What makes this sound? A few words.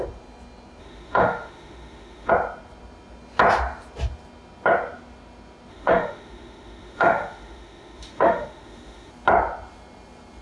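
knife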